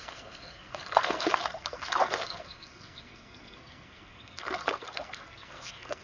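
Hooked carp thrashing and splashing at the surface of shallow water, in two bouts: about a second in, and again about four and a half seconds in.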